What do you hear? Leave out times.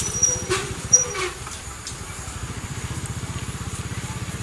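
A low, steady motor rumble with a rapid even pulse, like an engine running.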